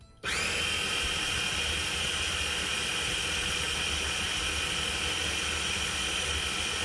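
KitchenAid mini food processor running steadily with a high motor whine as its blade purees a thick curry paste, switching on abruptly about half a second in and cutting off just before the end.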